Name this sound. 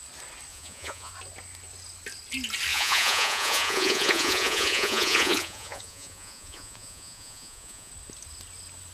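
water pouring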